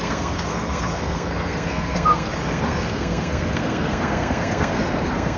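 Steady low outdoor background rumble with a faint constant hum, broken by a single short high chirp about one and a half seconds in.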